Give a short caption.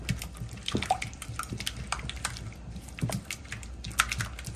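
Red spatula stirring a wet mayonnaise, egg and seasoning mixture in a glass bowl: irregular wet squelches and small clicks as the mix is worked.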